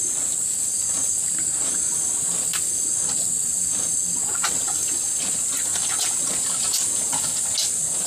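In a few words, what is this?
cattle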